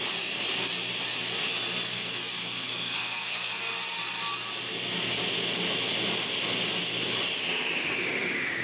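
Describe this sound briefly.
A few knocks and clicks of handling.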